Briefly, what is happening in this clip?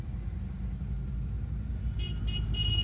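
A long stream of motorcycles riding past in procession with a steady engine rumble.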